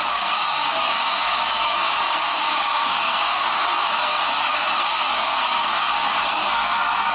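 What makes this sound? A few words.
cotton candy machine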